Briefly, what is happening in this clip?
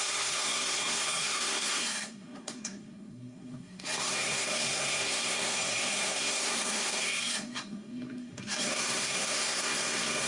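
12 V cordless drill drilling out the plastic rivets of a washing-machine door ring.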